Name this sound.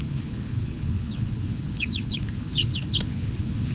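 francolin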